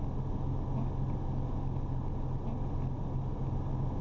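The diesel engine of a 1992 Saulsbury Simon/Duplex fire engine running steadily, heard from inside its cab as an even, low drone.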